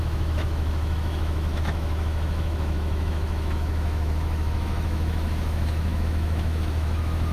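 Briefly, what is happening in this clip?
Tata 3118 truck's diesel engine running with a steady low drone, heard from inside the cab while driving.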